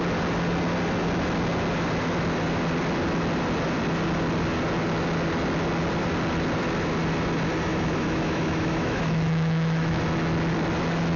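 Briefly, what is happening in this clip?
Electric motor and propeller of a Super Cub LP RC plane, heard from its onboard camera in flight: a loud, steady motor hum with rushing air noise.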